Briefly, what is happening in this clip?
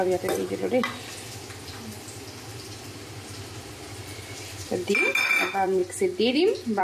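A spoon stirring and clinking in a stainless steel bowl, mixing dry ground spices, with kitchen clatter.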